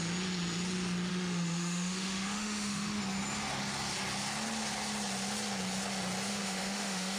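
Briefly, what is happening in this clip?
John Deere 6030 Limited Pro Stock pulling tractor's turbocharged diesel running loud at full throttle under load, its note wavering as it drags the sled.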